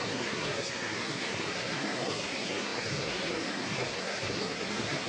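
Steady rushing of water pouring over a low river dam, an even, unbroken noise.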